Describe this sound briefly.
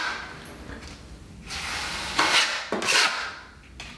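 Steel drywall taping knives scraping and squeezing reinforcing fabric into wet Hydro Ban waterproofing along a cement-board corner joint.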